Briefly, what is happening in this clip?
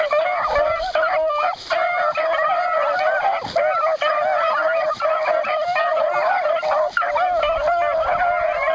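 A pack of beagles baying together, several overlapping voices in a continuous chorus with no pauses: the hounds in full cry on a rabbit's scent.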